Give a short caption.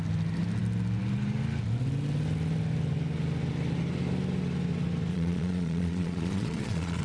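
Several demolition derby trucks' engines revving hard together, their pitches rising and falling over one another without a break.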